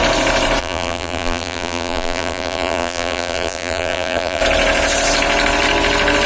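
Electric stand fan running, a steady motor hum with a constant tone, its blades spinning again now that the fan's capacitor has been replaced.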